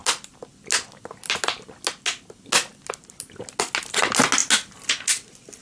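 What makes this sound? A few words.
water bottle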